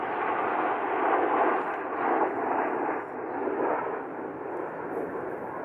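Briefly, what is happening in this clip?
BAE Hawk T1 jets of the Red Arrows flying over in formation.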